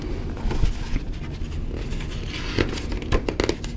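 Paper pages of a picture book being handled and turned: a soft rustle, then a quick run of sharp paper crinkles and flaps near the end.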